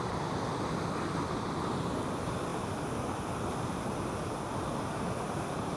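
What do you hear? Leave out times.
Turbulent water rushing and churning out below a dam's sluice gate, a steady unbroken rush.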